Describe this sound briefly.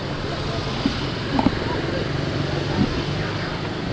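Street traffic noise, with the low steady hum of vehicle engines as a jeepney passes close by, and faint voices in the background.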